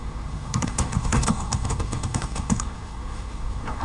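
Typing on a computer keyboard: a quick run of keystrokes from about a second in, stopping before the three-second mark.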